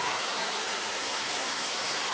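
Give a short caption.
O-gauge model trains running on three-rail track: a steady rolling hiss and rattle of wheels on rail.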